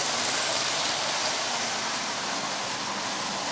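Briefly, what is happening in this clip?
O-gauge toy trains running on three-rail tubular track: a Lionel Illinois Central GP-9 diesel and a Marx 666 steam engine hauling hopper cars. Their electric motors whir and their metal wheels rattle over the rails in a steady clatter that swells a little as the trains pass close.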